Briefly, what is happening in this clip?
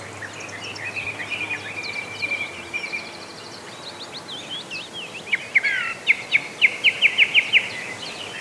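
Several small birds singing and calling, a busy mix of short chirps and whistles.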